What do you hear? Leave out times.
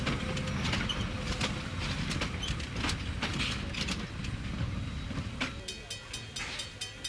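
A train of railway carriages and wagons rolling past, a low rumble with wheels clicking over the rail joints.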